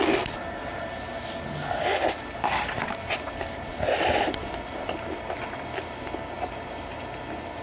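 A person slurping spicy instant noodles from a cup with chopsticks: short slurps, a fainter one about two seconds in and the loudest about four seconds in, with small clicks of chopsticks and mouth sounds between.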